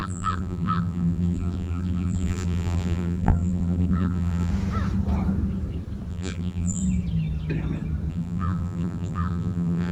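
Crows cawing faintly, a few short calls at a time, over a low steady hum, with one sharp click about three and a half seconds in.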